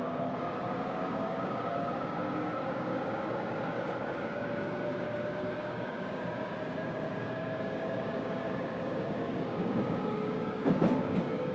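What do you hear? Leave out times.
JR Kyushu 817 series 3000-subseries electric train with Hitachi IGBT VVVF inverter, heard from inside motor car MoHa 817-3002: the inverter and traction motor whine rises slowly in pitch as the train accelerates, over a steady running rumble.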